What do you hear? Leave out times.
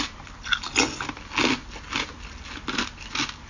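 Ice being bitten and chewed up close to the microphone.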